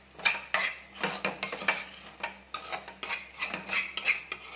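Metal spatula scraping and clanking against a metal kadai while stirring egg poriyal, in quick repeated strokes about two to three a second, some strokes ringing briefly.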